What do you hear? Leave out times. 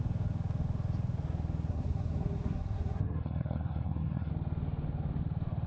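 Royal Enfield Hunter 350's single-cylinder engine running steadily while the motorcycle is ridden along an open road.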